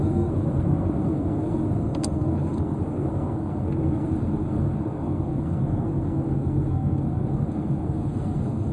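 Steady low road and engine rumble of a car driving at moderate speed, heard from inside the cabin, with a couple of faint clicks.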